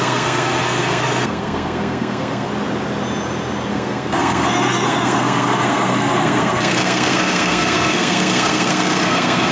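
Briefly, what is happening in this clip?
Fire engine diesel engines running steadily while driving their pumps to supply the hose lines.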